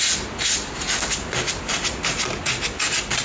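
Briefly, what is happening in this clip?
A paintbrush stroking rust converter over a bare metal knife blade and handle plate.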